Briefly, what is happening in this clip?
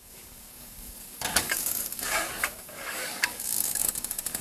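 A stainless pot of chicken stock is set on an electric stove.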